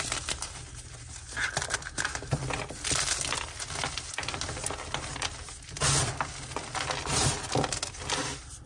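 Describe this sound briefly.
Blocks of gym chalk coated in coloured powder being crushed and squeezed by hand.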